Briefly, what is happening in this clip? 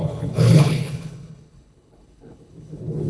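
Speech only.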